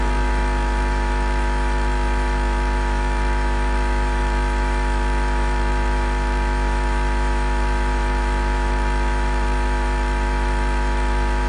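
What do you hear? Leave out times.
Steady electrical mains hum from the audio feed, unchanging, with no other sound over it.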